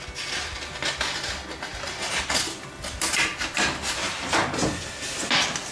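A sheet of paper rustling and scraping under a hand on a wooden bench top, mixed with short knocks and clicks from F-clamps being handled. The noises come unevenly, louder from about three seconds in, with the loudest near the end.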